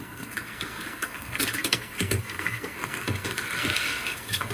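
Gloved hands handling and twisting the frayed end of a thick stranded copper cable, with scattered light clicks and a soft rustle a little after the middle.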